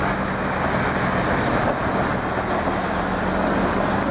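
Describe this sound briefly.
Heavy multi-axle tipper truck's diesel engine running as it pulls out and drives past, a steady low drone under heavy road noise.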